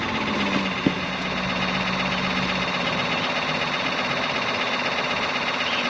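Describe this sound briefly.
Boat motor running steadily under an even hiss.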